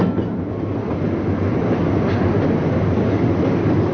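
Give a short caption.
Narrow-gauge steam train running, heard from a wagon within the train: a steady rumble.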